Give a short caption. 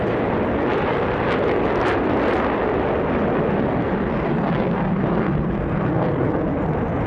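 Blue Angels jet aircraft flying overhead in a smoke-trailing formation display. Their jet engines make a steady, continuous roar-like rush of noise.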